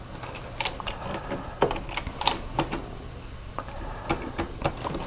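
LEGO bricks being handled and pressed onto a plastic base: faint, irregular plastic clicks and taps.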